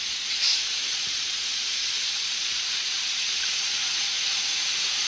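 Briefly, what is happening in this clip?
Model railway running noise: a steady hiss with a faint high whine as a model train runs on the track.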